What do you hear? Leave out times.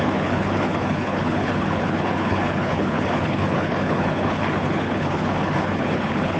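Diesel engine running steadily with a low hum.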